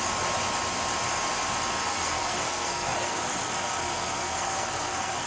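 Newly installed Rheem 3-ton R-410A condensing unit running steadily: an even rush of air from the condenser fan with a faint steady whine, the system charged and working.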